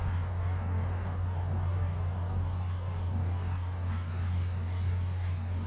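Diesel engine of a 110-horsepower E-taen farm truck running steadily: an even low drone with a broad rushing noise over it.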